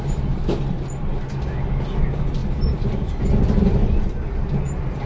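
City bus engine and road noise heard from inside the cabin while the bus drives between stops: a steady low hum over an even rumble.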